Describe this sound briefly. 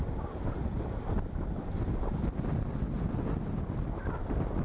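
Wind buffeting the microphone of a helmet-mounted GoPro in an open skeleton housing on a bicycle moving at race speed, a loud, steady, low rumble.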